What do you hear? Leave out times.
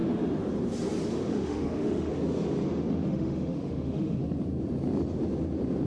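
Lamborghini engine sound in a show, a loud, steady, dense low rumble with the revs briefly rising and falling now and then.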